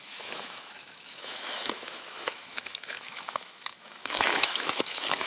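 Crunching and crackling of ice and slush around an ice-fishing hole as a carp is hauled up through it and gripped by a gloved hand, with many sharp clicks. It is loudest and densest in the last second or so.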